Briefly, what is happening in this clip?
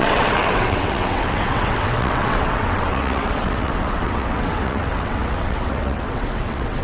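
A car passing by over a steady low traffic rumble.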